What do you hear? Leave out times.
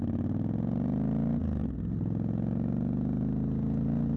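Triumph Scrambler 1200 XC's 1200 cc parallel-twin engine running under way, heard from the rider's seat. The engine note climbs under acceleration and drops back sharply at each gear change, several times, with steadier cruising stretches between.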